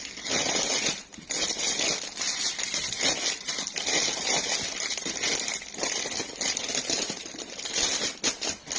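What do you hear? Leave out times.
Plastic snack wrappers and pouches crinkling as they are handled and packed into a plastic bin, in bursts with a couple of brief pauses.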